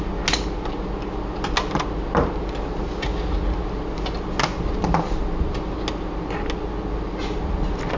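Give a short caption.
Irregular clicks and taps of hands handling tools, probes and parts around an opened desktop PC case.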